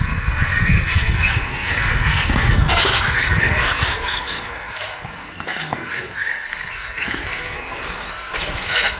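A 1:10-scale electric RC rally car drives across a sports-court track, its motor and tyres running on the court surface, with two short, loud bursts of noise about two and a half and eight seconds in.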